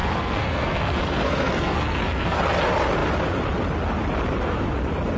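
F-22 Raptor's twin Pratt & Whitney F119 afterburning turbofans at full power as the fighter takes off and climbs steeply: a loud, steady jet rumble.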